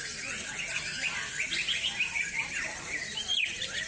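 Male cucak ijo (green leafbird) singing agitatedly: a quick, varied string of chirps, trills and whistled glides, with a louder falling whistle about three and a half seconds in.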